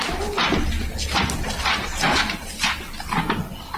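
Book pages being turned, heard as a quick, irregular series of short paper rustles and light clicks.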